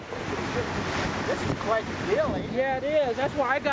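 Wind buffeting the microphone, a steady rough rush. About halfway through, a voice starts talking or exclaiming over it.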